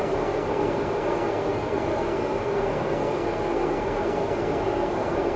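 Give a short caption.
KiHa 11 series 100 diesel railcar heard from inside the car, its diesel engine idling with a steady, even hum and no rail-joint clatter.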